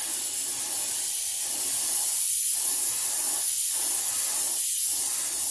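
Airbrush spraying blue paint onto a crankbait: a steady hiss of air and paint from the nozzle.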